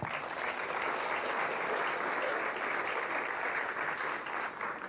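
Audience applauding, a dense patter of many hands clapping that breaks out suddenly and holds steady.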